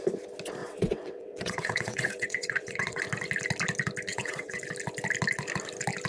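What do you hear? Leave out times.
Liquid poured from a bottle into a part-filled plastic measuring jug.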